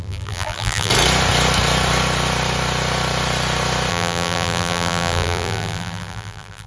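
Briggs and Stratton single-cylinder pressure washer engine catching on the pull-start: it picks up sharply about half a second in and runs steadily, the new rewind starter now turning the engine over. About five seconds in it cuts out and winds down to quiet.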